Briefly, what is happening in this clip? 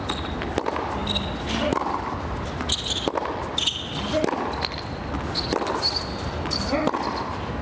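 Tennis rally on a hard court.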